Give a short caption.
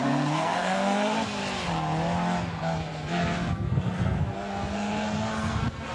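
Rally car engine at full throttle on a tarmac stage.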